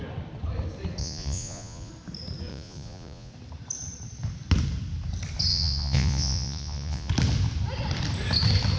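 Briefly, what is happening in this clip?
Basketball game sounds in a gym with a hardwood floor: a ball bouncing, many short, high sneaker squeaks, and the voices of players and spectators ringing in the large hall.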